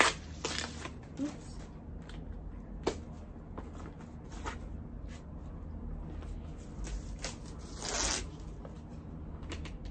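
Rustling and crinkling of a handbag's packaging as the bag is drawn out of its cloth dust bag and the wrapping on its top handle is handled, with a few sharp clicks and a longer rustle near the end.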